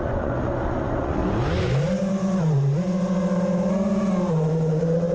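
FPV quadcopter's electric motors and propellers, heard from the camera on the drone: a rough idle hum, then a whine that rises as it lifts off about two seconds in, dips briefly, and settles into a steady buzz that shifts in pitch with the throttle.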